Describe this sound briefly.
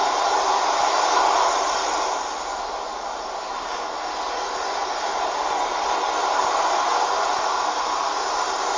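Steady hiss of background noise that swells and fades slightly, with no distinct handling sounds standing out.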